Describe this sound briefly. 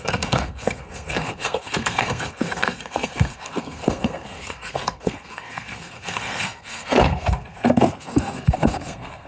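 Packaging of a boxed computer mouse, a clear plastic sleeve and a cardboard box, being torn and pulled open by hand.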